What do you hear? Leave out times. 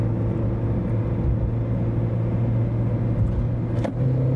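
Toyota AE86 Corolla's 4A-GEU 1.6 L inline-four with a four-speed automatic. It starts after a short silence, cruising steadily at about 3600 rpm in 2nd gear.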